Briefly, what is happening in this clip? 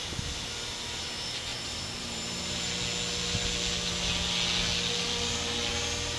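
Electric T-Rex 450-class RC helicopter (flybarless clone) flying at a distance.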